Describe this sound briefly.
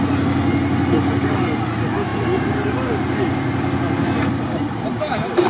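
Lada Niva off-road car's engine running steadily at low revs while the car sits bogged in deep swamp water.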